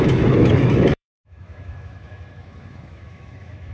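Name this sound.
diesel locomotive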